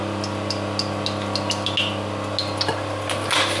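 Olive oil poured into a warm frying pan, with faint scattered ticks and a sharper click about three and a half seconds in, over a steady electrical hum.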